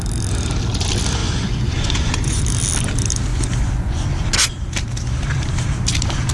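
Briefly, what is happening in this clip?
Steady low rumble of wind buffeting a body-worn action camera's microphone.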